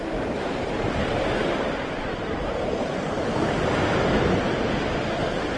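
Small waves washing onto a sandy beach, a steady rush that swells about four seconds in, with wind buffeting the microphone.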